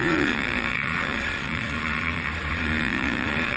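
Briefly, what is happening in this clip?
Dirt bike engine under way, revving up and down as the bike rides.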